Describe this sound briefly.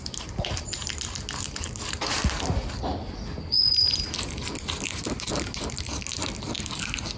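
Prehensile-tailed porcupine chewing and crunching food, a steady run of fast small crunches and clicks.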